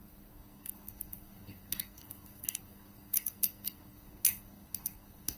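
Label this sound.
lock pick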